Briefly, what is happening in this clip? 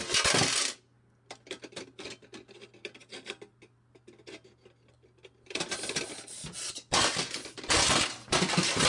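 A spiral notebook's paper being crumpled and torn in loud, irregular bursts of crackling, with sharp knocks among them.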